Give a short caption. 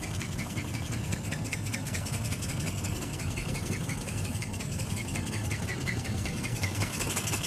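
A robot snowy owl ornithopter in flight: its small brushless motor and geared flapping drive buzz steadily as the wings beat, with the sound sweeping as the bird moves across the sky.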